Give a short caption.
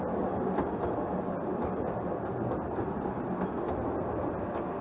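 Narrow-gauge railway carriage rolling along the track, heard from inside the carriage.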